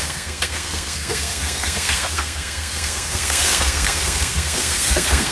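Low steady rumble with scattered light clicks and rustles: handling noise as a person settles into a school bus driver's seat, with the engine off.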